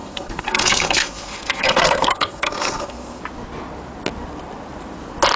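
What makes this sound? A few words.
clock parts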